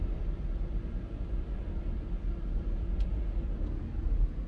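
Steady low rumble of a car driving along a highway, heard from inside the cabin: engine and tyre noise on the road.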